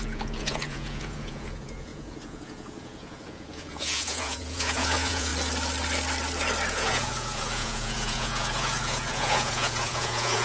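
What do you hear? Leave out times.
Water trickling from a garden-hose spray nozzle into a plastic tub.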